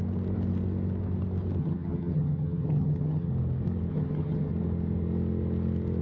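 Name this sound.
motorcycle engine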